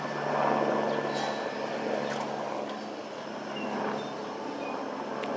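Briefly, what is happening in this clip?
Light helicopter flying overhead: a steady drone of rotor and engine with a thin high whine.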